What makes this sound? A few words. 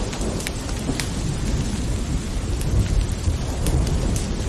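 rain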